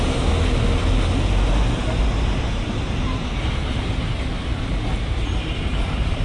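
JR Freight container train rolling past on the rails with a steady running noise, slightly fading in the second half.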